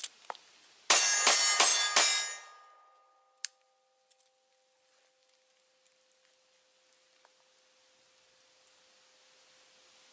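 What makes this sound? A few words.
gunshots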